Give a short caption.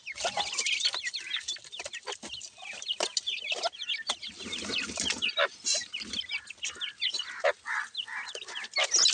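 Francolin chicks and their mother clucking and chirping while they peck in a basin of dry soil.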